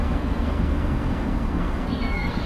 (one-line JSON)
{"title": "Calais, ferry docks", "date": "2009-04-15 21:23:00", "description": "Calais, parking facing the ferry docks. Zoom H2.", "latitude": "50.96", "longitude": "1.85", "timezone": "Europe/Berlin"}